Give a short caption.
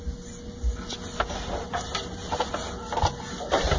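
A cat shifting and rubbing its fur against the phone's microphone: scattered rustling and scraping.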